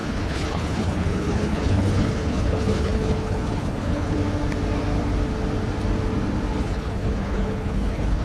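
Locomotive turntable rotating with a steam locomotive on it: a steady low mechanical rumble with a constant hum over it.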